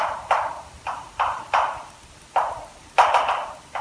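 Chalk writing on a blackboard: a string of short, sharp chalk strokes and taps, about eight in four seconds, irregularly spaced.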